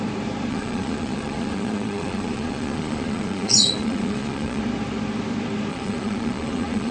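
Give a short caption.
A steady low mechanical hum, like a fan or appliance running.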